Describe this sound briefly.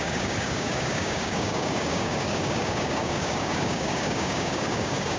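The Penna River in flood, its heavy flow rushing past in a loud, steady wash of water noise.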